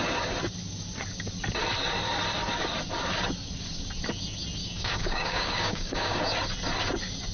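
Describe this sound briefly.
Japanese hand plane shaving the top of a ginkgo slab.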